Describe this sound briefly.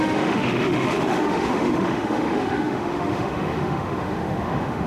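London Underground Piccadilly line 1973 Tube Stock train running past at speed.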